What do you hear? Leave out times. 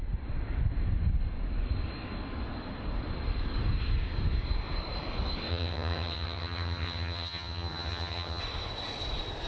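Boeing 727 on landing approach, its three Pratt & Whitney JT8D turbofan engines making a loud, steady jet roar. A high whine runs over the roar, holds its pitch.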